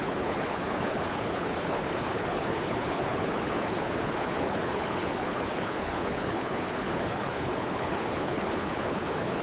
直潭壩, Xindian Dist., New Taipei City - Next to dam
Next to dam
Zoom H4n + Rode NT4